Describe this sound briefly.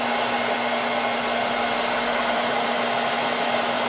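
Handheld blow dryer switched on and running steadily on one speed, a constant rush of air over a fixed motor hum, drying freshly applied paste.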